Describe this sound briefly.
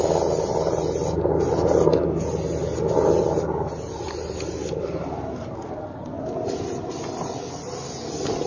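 Aerosol spray can of asphalt primer spraying in long runs with several brief pauses.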